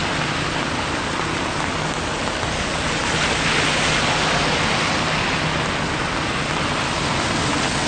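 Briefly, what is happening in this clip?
Rain falling with traffic on a wet road.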